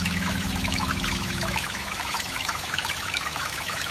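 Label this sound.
ocean waves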